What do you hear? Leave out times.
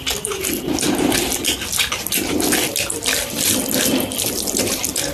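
Close-miked eating sounds of a person chewing soft rice mixed with dal and omelette, eaten by hand: wet mouth sounds with many small sharp clicks and smacks.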